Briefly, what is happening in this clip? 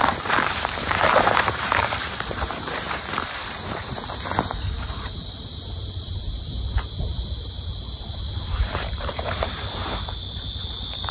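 Crickets and other meadow insects singing steadily.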